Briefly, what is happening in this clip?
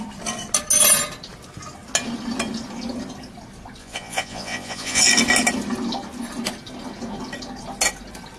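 Water trickling and splashing from the tap of a metal tin onto the blades of a small paddle wheel, with a few sharp metallic clinks and knocks.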